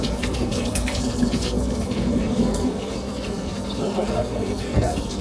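Steady rushing hiss, water-like, with many small scattered clicks and a sharper one about half a second in.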